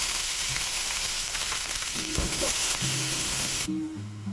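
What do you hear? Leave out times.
Diced red pepper dropped into hot oil in a stainless steel frying pan, sizzling loudly.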